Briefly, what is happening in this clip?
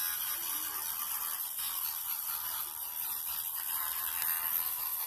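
A child's battery-powered electric toothbrush, switched on suddenly and buzzing steadily while brushing teeth.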